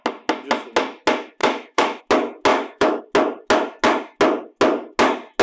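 A mallet tapping a caster's stem into the base of the upturned plastic drum of a Ridgid HD1640 shop vacuum. About twenty light, even taps come at roughly three a second, each ringing briefly.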